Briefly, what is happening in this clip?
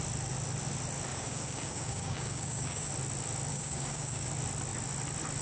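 Steady high-pitched chorus of insects.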